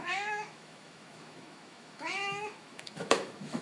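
A cat meowing twice, two short calls about two seconds apart, followed near the end by a few sharp clicks.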